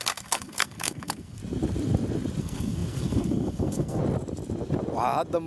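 Rapid clicking and rubbing of a hand-held clip-on microphone against a suit jacket, then a dense low rumble for a few seconds; a man's voice resumes near the end.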